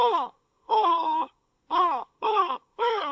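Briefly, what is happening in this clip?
Raven calling.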